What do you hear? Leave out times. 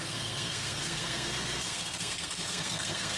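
The V8 engine of a 1978 Chrysler New Yorker running, mostly idling, as the car pulls away under light throttle.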